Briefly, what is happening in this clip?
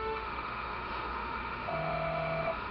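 Steady electrical hum and hiss, broken by two short steady tones.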